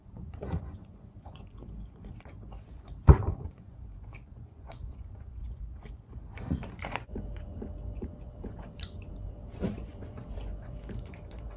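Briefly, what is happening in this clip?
Crunching and chewing candy.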